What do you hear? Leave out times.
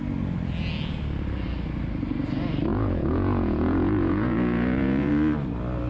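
2022 Honda CRF250R's 250cc single-cylinder four-stroke engine under hard riding: revving up through the gears again and again, pitch climbing on each pull and dropping at each shift or throttle-off.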